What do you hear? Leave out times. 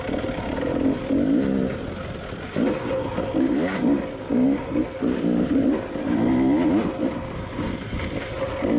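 KTM 300 XC-W two-stroke single-cylinder dirt bike engine.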